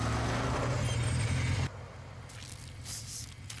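Jeep engine running steadily, cutting off abruptly about halfway through, leaving quiet outdoor ambience; a short exclamation of "Ha" comes right at the end.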